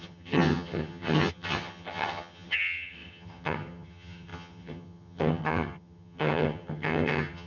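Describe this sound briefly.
Knocks, scrapes and rustles of a flat-pack computer desk being unboxed and put together: the cardboard box, styrofoam packing and desk frame parts handled and set down in quick succession.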